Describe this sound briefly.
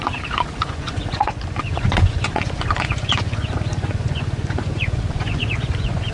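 Ducklings peeping steadily in short chirps while puppies eat from a wicker basket, with scattered clicks and smacks from their chewing.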